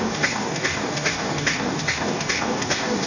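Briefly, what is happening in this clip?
Side-sealing glue patch handle bag-making machine running at production speed.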